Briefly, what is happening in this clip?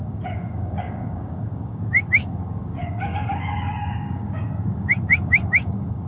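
A person whistling short, sharp rising notes.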